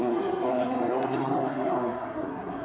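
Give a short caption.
2017 Audi TT RS with its sports exhaust driving past and pulling away up the road.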